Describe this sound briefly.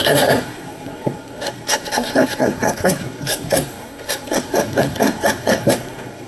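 A fine pointed tool scratching across watercolour paper.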